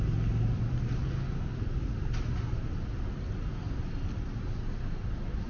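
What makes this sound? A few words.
road traffic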